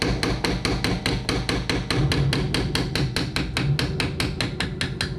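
Rapid, even hammer taps, about six a second, on the pinion flange of a Dodge Sprinter's rear differential as it is refitted to the pinion shaft.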